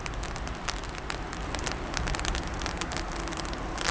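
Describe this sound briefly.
Steady rain falling, with many close raindrops ticking sharply.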